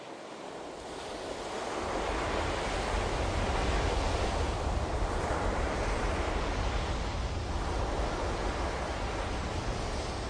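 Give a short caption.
Ocean surf.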